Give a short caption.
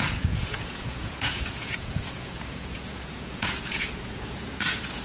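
Machete chopping into undergrowth and small stems: about five sharp, irregularly spaced strikes.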